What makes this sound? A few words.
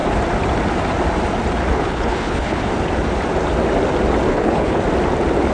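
river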